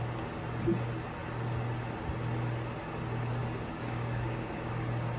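Steady hiss of room background noise with a low hum that comes and goes, and one short soft sound about half a second in.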